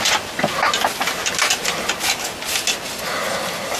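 Light, irregular clicks and taps of a hard Kydex plastic knife sheath and its shoulder rig being handled and set down, about a dozen in the first three seconds.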